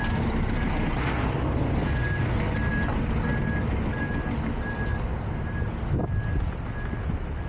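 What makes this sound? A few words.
truck backup alarm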